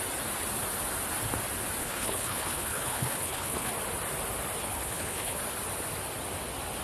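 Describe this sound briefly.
Steady outdoor background hiss.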